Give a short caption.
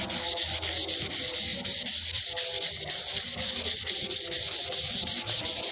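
A sheet of 320-grit sandpaper is rubbed by hand over a wooden slab table top. It makes a dry, high scratching hiss in quick, even back-and-forth strokes that keep going throughout.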